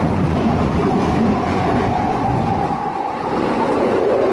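London Underground tube train running, heard from inside the carriage: a very noisy, steady rumble and rattle, with a whine in it that drops lower in pitch near the end.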